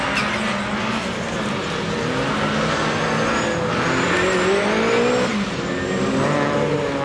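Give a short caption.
Rallycross race cars lapping the circuit, their engines revving hard: the pitch climbs, drops back at each gear change and climbs again, with several engines overlapping at different pitches.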